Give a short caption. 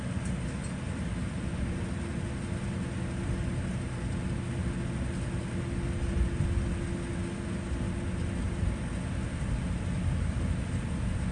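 Cabin noise of a Boeing 787-8 taxiing after landing: a steady low drone of the engines at idle and the wheels rolling.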